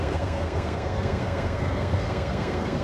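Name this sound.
freight train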